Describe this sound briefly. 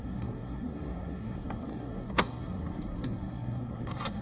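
Scattered metallic clicks and taps of a rear main seal installer tool and its Allen bolts being handled and fitted to a diesel engine's crankshaft, over a steady low background hum.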